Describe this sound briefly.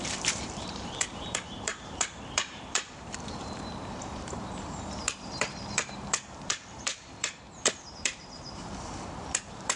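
Hatchet splitting kindling on a wooden chopping block.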